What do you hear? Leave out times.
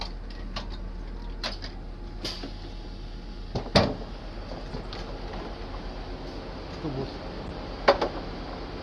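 Steady low hum inside a passenger train carriage.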